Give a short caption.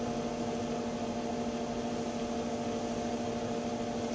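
Steady electrical hum made of several held tones.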